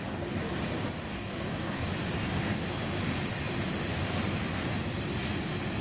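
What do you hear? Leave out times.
Freight cars of a Union Pacific mixed freight train (boxcars, centerbeam flatcars, covered hoppers) rolling past at high speed: a steady, loud rumble and clatter of steel wheels on rail.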